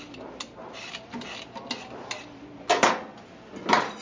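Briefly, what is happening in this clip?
A handheld vegetable peeler scraping a raw potato in quick, repeated short strokes.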